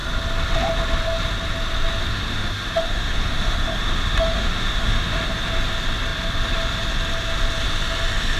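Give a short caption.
Motorcycle cruising at a steady speed: engine running with a steady whine over heavy low wind rumble on the bike-mounted microphone.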